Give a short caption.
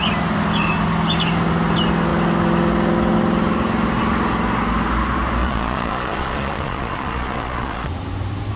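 Steady rumble of motor vehicles.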